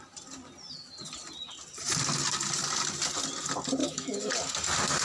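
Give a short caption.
Domestic pigeons cooing in a loft.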